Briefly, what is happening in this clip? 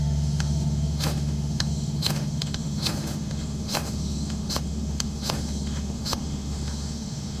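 Ferrocerium fire steel scraped again and again with its striker.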